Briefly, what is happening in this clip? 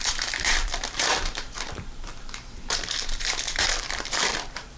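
Silver foil wrappers of 2018 Panini Prizm football card packs being torn open and crinkled by hand, one pack after another, in repeated short bursts of crackle.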